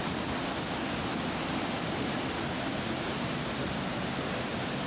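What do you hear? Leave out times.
Waterfall pouring into its plunge pool: a loud, constant rushing noise that stays level throughout. A thin, high, steady whine runs above it.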